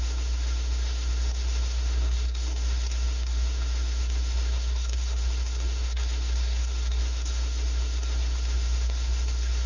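Steady electrical mains hum with a buzzy stack of overtones, unchanging throughout, with a couple of faint ticks.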